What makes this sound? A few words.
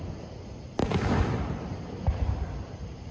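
fireworks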